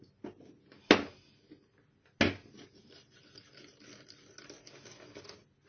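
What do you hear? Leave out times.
Hands and a small screwdriver handling the plastic case and metal inner plate of an HP Mini 110 netbook under disassembly.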